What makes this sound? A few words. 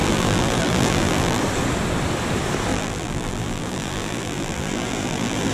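surf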